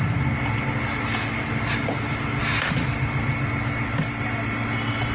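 Steady low background hum, broken by three short sharp clicks a little over a second apart; the middle one is the loudest.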